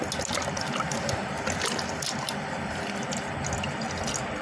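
A hand squeezing and kneading freshly churned butter in a pot of buttermilk: wet squelching and sloshing with small irregular splashes and drips.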